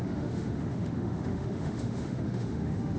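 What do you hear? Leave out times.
Escalator running: a steady low mechanical hum and rumble.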